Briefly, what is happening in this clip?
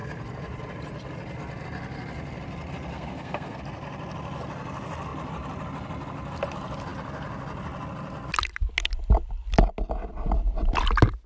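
Water sloshing and gurgling around a GoPro camera held in the sea.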